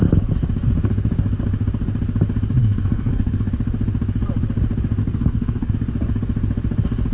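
Stels Guepard 850 ATV engine running at low, steady revs with an even pulsing beat and no revving; a couple of light knocks sound over it.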